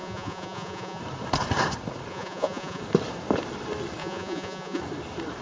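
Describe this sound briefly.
Outdoor background noise with handling sounds from a handheld camera being moved around.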